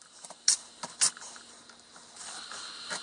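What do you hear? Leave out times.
Cordless drill boring into a slice of white birch log.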